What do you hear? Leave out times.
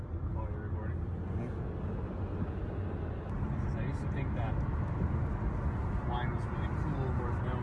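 Steady road and engine rumble inside the cabin of a moving car, with a man talking over it.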